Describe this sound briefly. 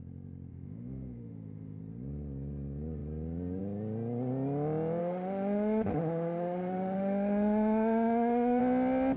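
Kawasaki Ninja ZX-4RR's 399 cc inline-four through an SC Project exhaust.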